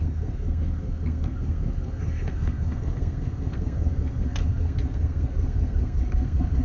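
Narrowboat's diesel engine running steadily at low revs with an even throb. A single sharp click about halfway through.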